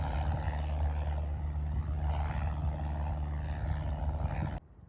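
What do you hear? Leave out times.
Single-engine piston light plane flying past, a steady engine-and-propeller drone that swells as it comes close, eases slowly.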